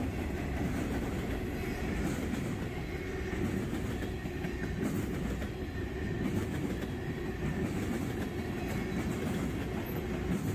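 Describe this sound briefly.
Freight cars of a Norfolk Southern westbound manifest train rolling past at close range, a steady, loud rolling noise of steel wheels on rail.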